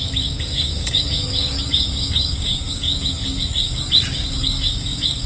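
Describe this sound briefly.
Night chorus of forest insects.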